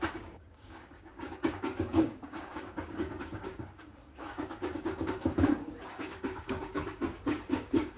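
A one-week-old American Bully puppy making quick, short breathy sounds, several a second, some louder than others.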